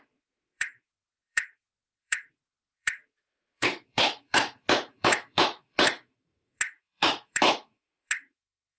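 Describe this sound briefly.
Hand claps tapping out a written rhythm exercise: single sharp claps in groups of quick eighth- and sixteenth-note figures, broken by pauses.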